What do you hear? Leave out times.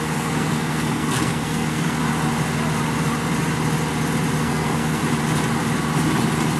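Kubota DC-105X combine harvester's diesel engine running steadily at close range, its pitch and level unchanging.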